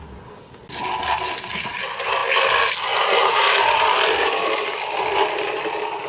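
Small hard wheels of a tiny skateboard strapped under a Reeves' turtle rolling and scraping across wooden flooring as the turtle walks itself along. It starts abruptly about half a second in and eases off near the end.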